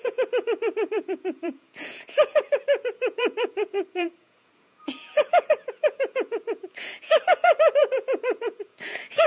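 High-pitched giggling laughter in quick "ha-ha-ha" runs of about eight pulses a second. Each run falls in pitch, and short breaks separate the runs. The last runs near the end are shorter and rise before they fall.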